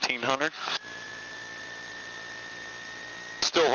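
Voices over the cockpit intercom, then about two and a half seconds of steady hiss with a thin whine that slowly rises in pitch. The hiss starts and stops abruptly as the voices drop out and come back near the end.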